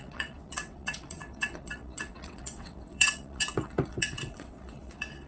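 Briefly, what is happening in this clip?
Close-miked eating sounds: chopsticks clicking and clinking against a ceramic dipping bowl and plate many times.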